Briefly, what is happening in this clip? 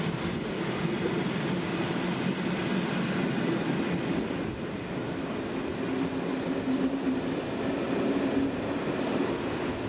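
Passenger train rolling slowly past a platform in an enclosed station: a steady rumble of wheels on rail with some clicking, under a low hum that shifts in pitch now and then.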